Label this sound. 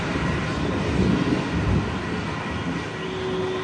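thunder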